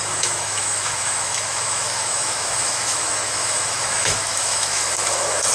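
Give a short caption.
A steady high insect drone.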